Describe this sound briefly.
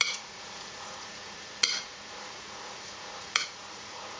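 Metal fork clinking and scraping against a plate while tossing cooked instant noodles.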